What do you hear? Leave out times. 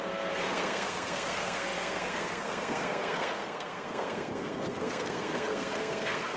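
High-reach demolition excavator's hydraulic crusher jaw tearing through the concrete floors and walls of an apartment block: continuous crunching and grinding of concrete with metallic squeals, knocks of falling rubble, and the machine's engine running underneath.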